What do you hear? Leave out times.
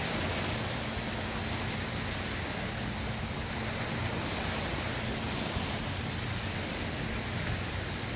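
Calm sea water washing and lapping in the shallows along a concrete seawall: an even, steady hiss with a low steady hum underneath.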